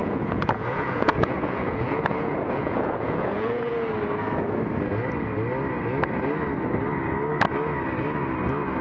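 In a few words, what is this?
snowmobile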